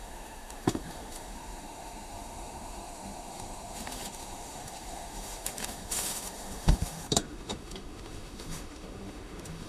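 Occasional sharp clinks and knocks of dishes and utensils being handled, over a steady low hiss.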